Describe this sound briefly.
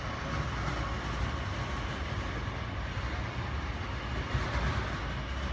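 Steady airport apron noise.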